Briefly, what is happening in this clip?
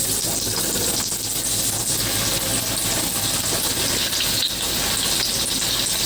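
Breaded tofu croquettes sizzling steadily as they deep-fry in hot oil in a wok.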